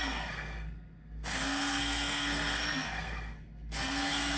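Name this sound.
belt sharpener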